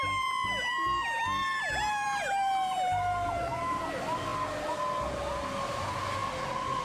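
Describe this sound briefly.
Fire engine sirens.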